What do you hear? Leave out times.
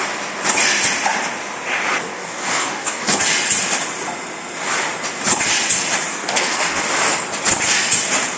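MengXing MFC7254 cup-lid thermoforming and stacking machine running.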